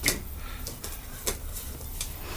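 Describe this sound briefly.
A few light clicks and knocks.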